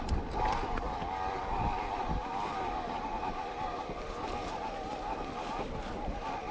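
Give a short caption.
Mountain bike ride down a dirt trail: wind buffeting the camera microphone along with tyre and chassis rattle.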